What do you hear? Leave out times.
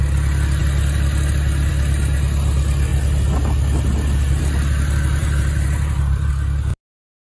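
Porsche 996 Carrera's water-cooled flat-six engine idling steadily, close to the engine bay, with a light tick that the owner puts down to sticky hydraulic lifters.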